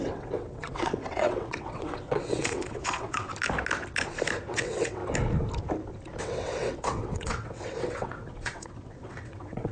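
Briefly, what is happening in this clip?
Pani puri being eaten close to the microphone: crisp, hollow fried puri shells crunch and crack as they are bitten, with chewing in between, many times.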